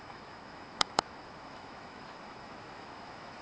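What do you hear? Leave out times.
Steady rushing of a mountain river.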